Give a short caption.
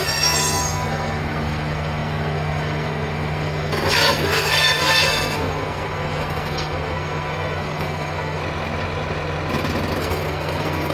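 Diesel-hydraulic shunting locomotive running steadily while it moves a cut of tank wagons at low speed.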